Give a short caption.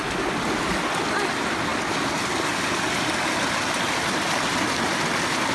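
River water rushing steadily over a rocky rapid, an even hiss.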